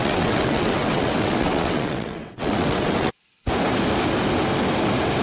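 Hot air balloon's propane burner firing in blasts of steady roar: a long blast of nearly three seconds, a short one, then another long one starting about three and a half seconds in, each cutting in abruptly.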